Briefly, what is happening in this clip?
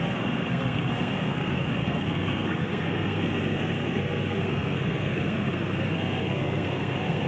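Steady engine and propeller noise of a de Havilland Canada Otter in flight, heard from inside the cabin, with a thin steady high tone on top.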